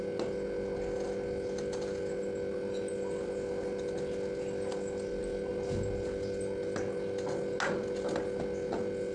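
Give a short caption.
Steady electrical hum, with scattered light clicks of a small knife peeling and cutting a green-skinned vegetable by hand.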